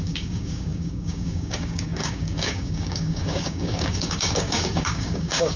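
Thin disposable gloves being stretched and pulled onto hands: a run of rubbery crackles and snaps that comes faster and louder near the end.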